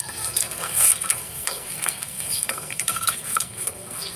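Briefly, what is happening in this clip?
Scattered sharp clicks and light scrapes of hands twisting a PVC pipe joint, over a faint steady high hiss.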